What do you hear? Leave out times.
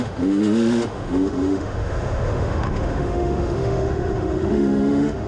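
Yamaha dirt bike engine under hard riding, its pitch climbing on the throttle and dropping back again and again as the rider shifts gears and rolls off.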